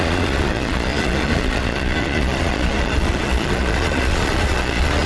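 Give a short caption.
Autorack freight cars rolling past close by: a steady rumble of steel wheels on the rail joints and track.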